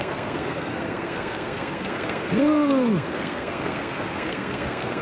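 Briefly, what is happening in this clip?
Shallow river rushing steadily over rocks.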